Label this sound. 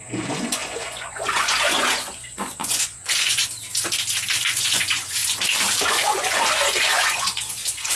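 water splashing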